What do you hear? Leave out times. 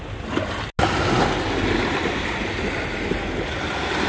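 Small waves washing onto a pebbly beach, with wind on the microphone.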